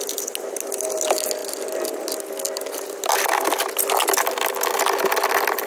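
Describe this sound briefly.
Small clicks, taps and rattles of hand work on a car's steering column: a screwdriver knocking against the plastic column shroud, and the plastic clock spring being handled and seated. A faint steady hum lies underneath.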